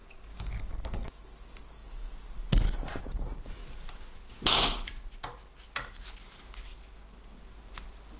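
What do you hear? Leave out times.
Hand-stitching a leather sheath: waxed thread drawn through the stitching holes in rasping pulls.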